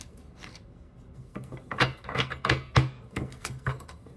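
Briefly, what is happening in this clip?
Hands shuffling a deck of cards: runs of light clicks and taps.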